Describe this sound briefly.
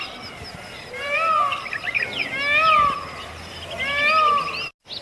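Small birds twittering and chirping.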